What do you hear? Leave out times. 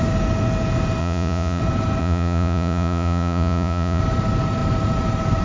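Helicopter in steady flight heard from inside the cabin: a constant low rumble of engine and rotor with a steady whine above it.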